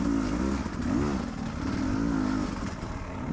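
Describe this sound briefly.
Beta 300 RR single-cylinder two-stroke enduro motorcycle engine being ridden, revving up and falling back again and again with short gaps between throttle bursts.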